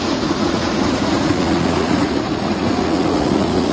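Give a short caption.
Waterfall pouring onto rocks close by: loud, steady rushing water.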